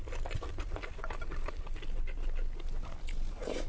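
Close-miked ASMR eating sounds: wet chewing and smacking of a mouthful of rice in egg sauce, with irregular clicks from a wooden spoon scooping in a glass bowl. A denser burst of mouth noise comes near the end as the next spoonful goes into the mouth.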